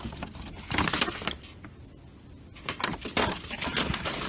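Folded paper instruction leaflets rustling and crackling as they are handled. A pause of about a second midway, then busier crackling toward the end.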